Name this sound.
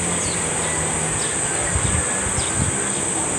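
insect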